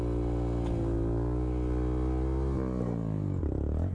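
Honda Grom's 125 cc single-cylinder engine held at steady high revs under throttle, then the revs fall away about three seconds in as the throttle closes.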